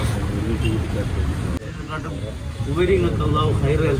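A man speaking tearfully, his voice rising and falling, over a steady low rumble; the sound breaks off abruptly about two seconds in and the voice resumes, louder, near the end.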